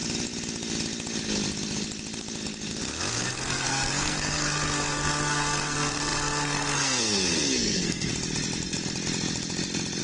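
Komatsu Zenoah BC2300 brush cutter's 23 cc two-stroke engine running at idle, revved up about two and a half seconds in, held at high speed for about three seconds, then let back down to idle.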